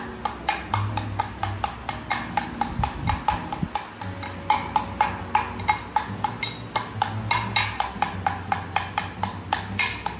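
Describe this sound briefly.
Rapid, irregular clicking and tapping.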